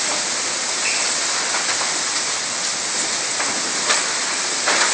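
Steady background hiss with a few faint clicks.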